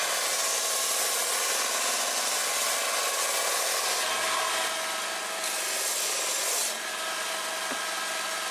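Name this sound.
sander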